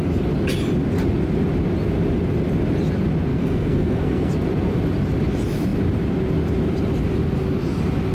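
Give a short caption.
Steady, loud cabin noise of a jet airliner in flight during descent: engine and airflow noise heard from inside the cabin, with a few faint clicks.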